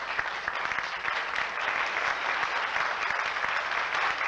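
Group applause, a dense steady patter of many hands clapping, which cuts off abruptly at the end.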